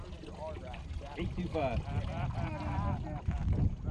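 Several people talking in the background over a steady low rumble, with water trickling from a weigh-in tub holding the catch.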